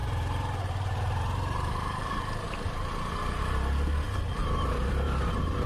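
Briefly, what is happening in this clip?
Motorcycle engine coming in suddenly and running as the bike rides off, its pitch rising and falling and growing slightly louder.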